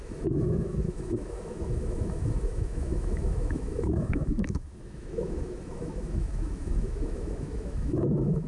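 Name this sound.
underwater water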